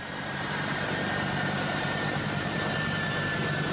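Jet engines of a U.S. Air Force C-17 Globemaster III running loud and steady as the aircraft moves along the runway, a high whine held over the engine noise. The sound fades up over the first second.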